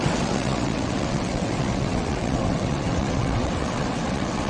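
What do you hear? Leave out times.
Ocean surf breaking and washing over rock ledges: a steady, unbroken rush of waves.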